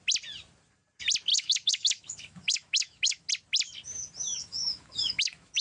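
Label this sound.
prinia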